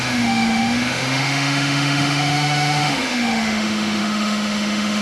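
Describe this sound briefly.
Crane engine running steadily.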